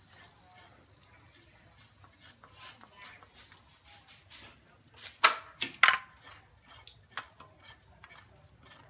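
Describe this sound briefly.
Knife blade scraping a water snake on a stainless steel tray, with quick scraping clicks and several sharp metallic knocks of the blade against the tray.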